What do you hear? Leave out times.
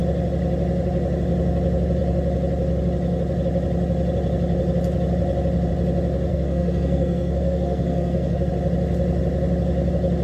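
A fishing boat's engine running steadily: an even, unchanging drone with no change in speed.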